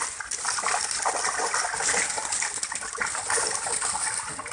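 Water splashing and churning as many netted fish thrash at the surface, a busy patter of small splashes.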